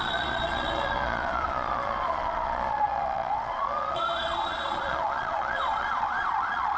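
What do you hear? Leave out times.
Emergency sirens. A fire engine's siren wails in a slow rise and fall.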